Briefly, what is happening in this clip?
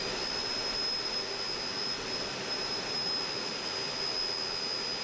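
The twin Schübeler electric ducted fans of a large RC Boeing 777-9X model running on the test stand: a loud whine over rushing air. The pitch steps up and down several times as the throttle is changed.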